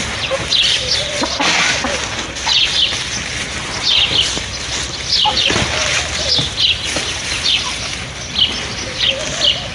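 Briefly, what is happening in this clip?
Backyard chickens clucking and calling, over a steady run of short high chirps.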